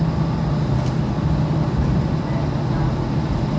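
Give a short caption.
Light rail tram running, heard from inside the car: a steady low rumble of wheels and running gear.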